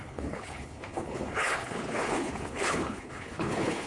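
A black fabric backpack being packed and handled: rustling of cloth, with short zipper strokes about one and a half seconds in and again near three seconds.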